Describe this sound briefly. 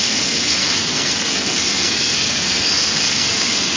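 Distant military helicopters (UH-60 Black Hawk, Mi-17, AW149) running on the ground with engines started: a steady, loud turbine whine and rotor noise that holds level throughout.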